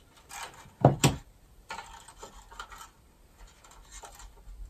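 Two knocks in quick succession about a second in as a plywood model bridge module on wooden legs is set down on a workbench, with faint rubbing and scratching of hands handling it before and after.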